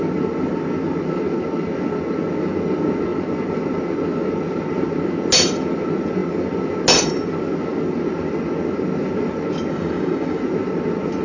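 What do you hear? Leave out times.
Hammer blows on a spring butcher (spring fuller) driving into red-hot coil-spring steel on the anvil: six sharp metallic strikes with a short ring, coming in three pairs well apart. A steady low rushing noise runs underneath throughout.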